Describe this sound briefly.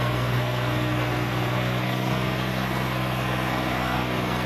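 John Deere 55 hp tractor's diesel engine running steadily at low revs, a deep even drone with no rise or fall.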